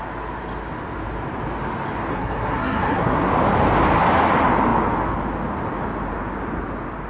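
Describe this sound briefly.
A road vehicle passing by.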